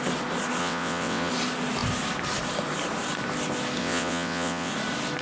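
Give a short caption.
Whiteboard eraser wiping across a whiteboard in a run of repeated back-and-forth rubbing strokes.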